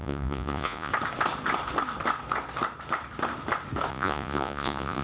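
Audience applauding: a dense, irregular patter of many hand claps that stops near the end.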